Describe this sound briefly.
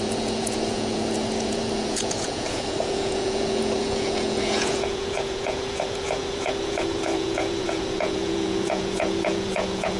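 Opinel No.8 stainless folding knife knocking on a wooden cutting board while mincing garlic.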